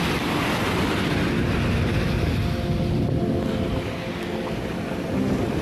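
Atlantic surf breaking and washing foamy water over sand and the concrete of a seawall jetty, a steady loud rush of water with wind buffeting the microphone.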